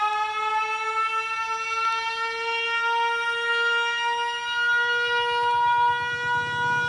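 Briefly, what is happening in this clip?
Fire station alarm siren winding up into a steady wail, holding it.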